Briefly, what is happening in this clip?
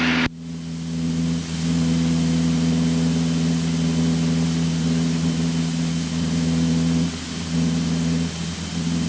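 Single-engine light aircraft's piston engine and propeller droning steadily at climb power just after take-off, heard from inside the cockpit. A faint steady high whine sits above the drone.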